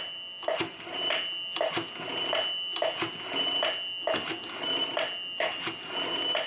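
Rotary dial of a Northern Electric QSD-3A 3-slot payphone being wound and released for number after number. The dial's return pulses make a run of sharp clicks over a faint steady high-pitched whine.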